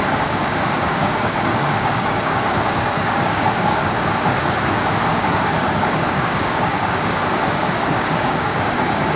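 MBTA Green Line light-rail car running between stops: a steady rumble of wheels on track with a steady whine above it.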